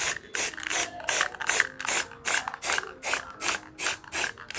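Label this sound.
spray can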